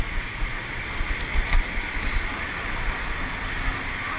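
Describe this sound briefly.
Wind rushing over the microphone of a camera on a moving bicycle.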